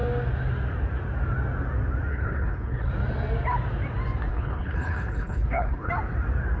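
A flock of birds calling, many short overlapping honk-like calls, over a steady low rumble. A brief high trill comes a little past halfway.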